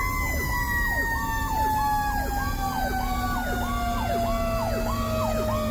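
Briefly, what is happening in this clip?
Fire truck siren wailing from inside the cab.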